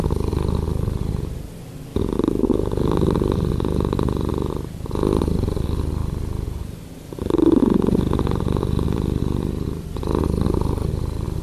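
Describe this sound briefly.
Domestic cat purring, slowed down in editing: a low, steady purr that swells and dips with the cat's breathing.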